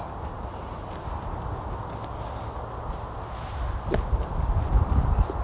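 A single crisp click of a golf club striking the ball on a short chip, about four seconds in, over a steady rumble of wind on the microphone.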